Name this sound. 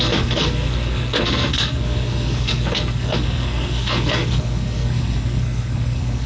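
clicks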